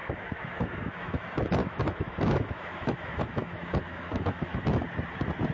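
Traffic and wind noise from a car moving along a highway beside a bus, with wind buffeting the microphone in irregular loud gusts from about one and a half seconds in.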